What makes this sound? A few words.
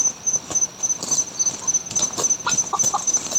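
junglefowl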